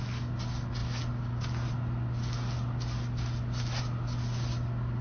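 Paintbrush swishing in quick back-and-forth strokes, about two to three a second, as gloss paint is brushed onto crown molding, over a steady low hum.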